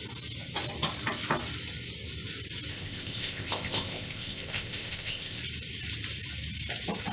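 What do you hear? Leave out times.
Marinated deboned chicken thigh frying in a pan: a steady sizzle with scattered crackles and pops, two of them sharper than the rest.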